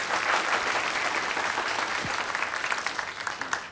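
A crowd of people applauding, thinning out and dying away near the end.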